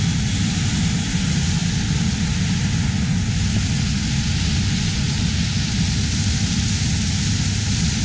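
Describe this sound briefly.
Versatile RT520 combine harvester running steadily as it harvests corn, a dense, even machinery noise.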